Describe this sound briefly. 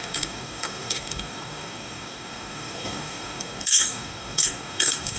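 Metal tweezers clinking against a small glass beaker while zinc-coated copper wires are fished out of the sodium hydroxide bath.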